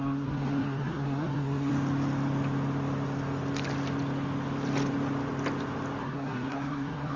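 Steady low mechanical hum of a motor running in the background. A few light knocks and clicks come about three and a half to five and a half seconds in, as a pump and hose are set down in the water in the bottom of a small boat.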